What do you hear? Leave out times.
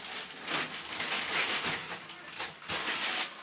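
Rummaging in a chest freezer: frozen bait packs rustling and scraping as they are shifted about.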